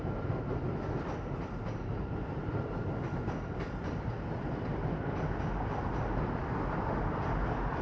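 New York City subway train running across a steel truss bridge, a steady loud rumble with wheels clacking over the rail joints.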